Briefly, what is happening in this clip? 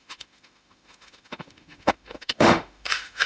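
Ratchet wrench clicking in light, quick ticks as the centre bolt of a snowblower's recoil pull starter is tightened.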